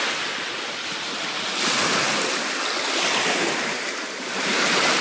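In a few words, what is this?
sea waves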